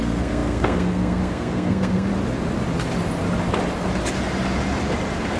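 Steady street traffic noise, with a vehicle engine running close by, and a few light clicks over it.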